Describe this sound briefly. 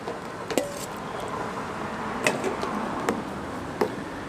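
Metal ladles clinking and scraping against a steel tteokbokki pan as rice cakes are stirred into thick red sauce, with many sharp clinks at uneven intervals.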